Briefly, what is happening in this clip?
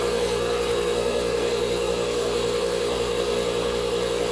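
Cordless battery-powered SUP inflator pump running steadily, its motor and fan giving a loud, even drone with a strong hum.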